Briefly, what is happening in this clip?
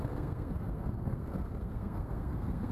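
Steady wind rush over the microphone of a camera on a motorcycle riding at road speed, with the motorcycle's engine and tyre noise underneath.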